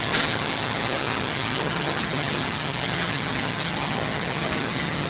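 Rain pattering steadily on a shallow garden water channel, a dense, even hiss of drops striking the water.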